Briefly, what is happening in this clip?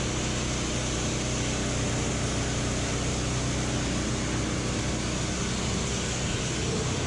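Pressure washer wand firing a high-pressure jet of water against the truck's body and underlift, rinsing off soap.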